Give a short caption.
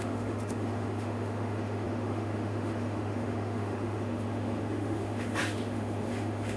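Small metallic clicks and scrapes of an external snap ring being handled and fitted into its groove on a steel shaft, over a steady low hum.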